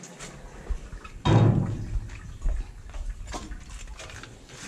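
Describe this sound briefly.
Faucet water running over stainless steel milking-machine parts in a steel sink, with the clanks and knocks of the metal parts being handled.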